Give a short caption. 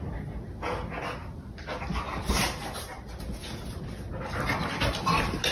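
Dogs panting hard during rough play between an adult dog and a young puppy, with scuffling and a few sharp knocks.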